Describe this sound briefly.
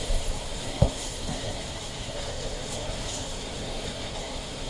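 Kanom buang batter being spread in circles with a small round spreader on a hot flat steel griddle: steady scraping and sizzling.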